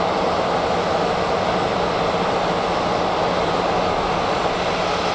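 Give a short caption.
Boeing 737-800's CFM56-7B jet engines running at low taxi thrust as the airliner taxis slowly: a steady jet whine and rush that stays even throughout.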